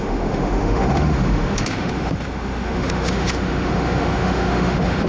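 Volvo V50 D5's five-cylinder turbodiesel idling steadily just after a cold start, heard from inside the cabin, with a few light clicks.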